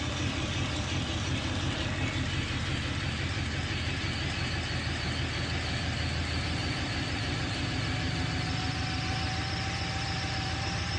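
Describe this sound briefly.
1936 Ford 21-stud flathead V8 running at a steady idle.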